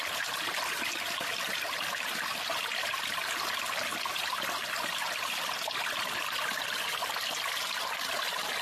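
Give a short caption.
Small mountain stream trickling and splashing over a little rocky cascade, a steady, unbroken water sound.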